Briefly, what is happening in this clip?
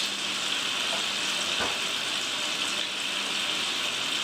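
Catfish pieces deep-frying in a pot of hot oil: a steady sizzle and bubbling.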